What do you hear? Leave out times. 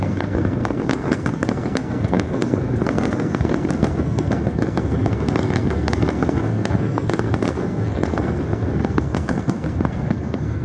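Aerial fireworks display: a dense, unbroken run of bangs and crackling from many shells bursting one over another.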